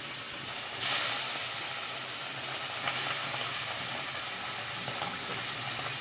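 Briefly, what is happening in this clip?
Fish pieces sizzling as they fry in hot oil in a wok.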